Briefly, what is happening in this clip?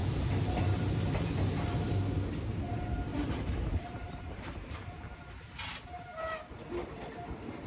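Old passenger coach of the State Railway of Thailand running along the track, heard from the coach's open side: a steady rumble of wheels on rail with scattered clicks.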